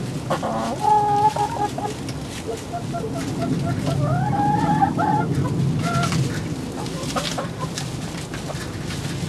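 Backyard hens clucking, with drawn-out calls about a second in and again around four seconds in, one of them rising in pitch, then a few short clucks.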